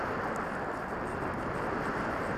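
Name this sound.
wind noise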